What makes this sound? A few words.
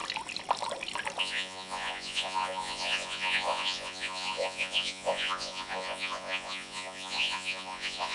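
water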